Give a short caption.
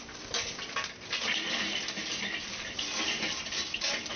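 Lit charcoal being dumped from a chimney starter into a kettle grill.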